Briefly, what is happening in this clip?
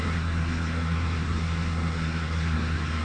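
Heavy diesel dump truck engines.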